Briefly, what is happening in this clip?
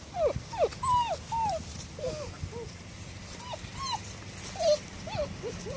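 Seven-week-old puppies whining and whimpering.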